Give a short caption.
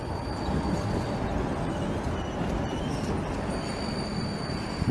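Vienna low-floor tram running on curved track and pulling in past the camera, its wheels squealing in thin high tones over the rumble of the running gear.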